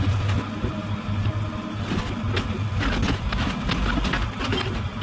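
Excavator's diesel engine running with a steady hum, under repeated clanks and knocks from the working machine, with a deeper rumble in the middle as it works harder.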